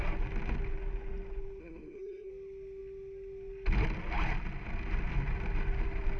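Onboard sound of a brushless 1/10 RC short course truck driving over rough ground: a rumbling, rattling mix of tyre and chassis noise with wind. It drops away about two seconds in and comes back with a sudden jolt just past halfway. A faint steady hum runs underneath.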